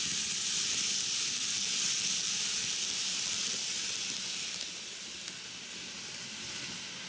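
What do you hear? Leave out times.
N-gauge model trains, a Kintetsu 80000 series Hinotori and a 23000 series Ise-Shima Liner, running on plastic model track: a steady rolling hiss and rattle of the wheels and motors.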